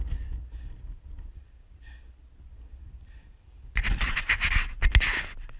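Loud scratching and scraping close to the microphone, starting about three and a half seconds in and lasting a couple of seconds: a gloved hand scrambling on rock right beside the camera. Before that there is only a faint low rumble.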